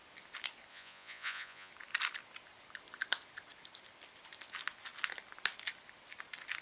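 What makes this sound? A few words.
cat chewing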